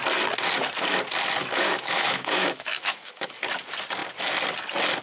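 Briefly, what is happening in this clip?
Homemade pocket chainsaw, a length of saw chain pulled back and forth by webbing handles, cutting through a dry, dead log with rapid rasping strokes and a few short breaks.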